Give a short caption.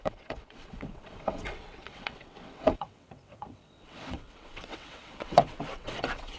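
Hand brace turning an auger bit through a wooden leg: the crunch and rhythmic squeak of the bit cutting wood, broken by sharp wooden knocks and clicks now and then.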